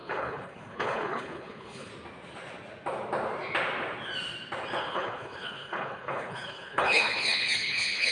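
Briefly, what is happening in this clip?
Chalk writing on a chalkboard.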